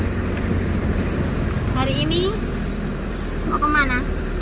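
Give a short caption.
Steady low rumble of a car's engine and road noise heard inside the cabin while driving, with voices speaking over it at intervals.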